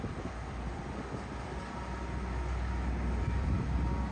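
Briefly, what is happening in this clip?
Heavy diesel construction machinery running steadily with a deep engine drone, broken by a few short knocks.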